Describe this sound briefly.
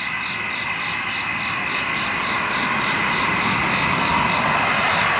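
Night chorus of crickets: several high, steady trills with a regular pulsing chirp among them.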